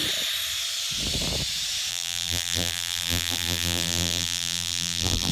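Rush of a zip-line ride: the trolley running along the steel cable gives a steady high hiss, with wind buffeting the microphone in low, uneven gusts.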